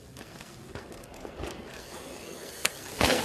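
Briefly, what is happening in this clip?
Mountain bikes on a dirt jump line.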